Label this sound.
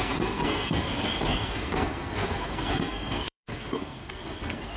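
train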